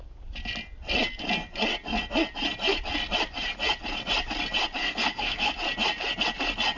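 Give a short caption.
Hand saw cutting through wood with quick, even strokes.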